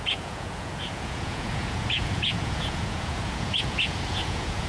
Birdsong, In windbreaks, The weather is very hot
Zoom H2n MS +XY
Taitung County, Taiwan, 5 September 2014